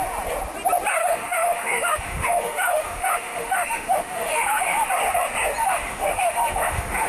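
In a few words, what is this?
dog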